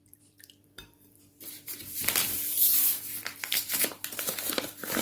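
A bag of flour rustling and crinkling as it is handled, starting about one and a half seconds in, with many small crackles.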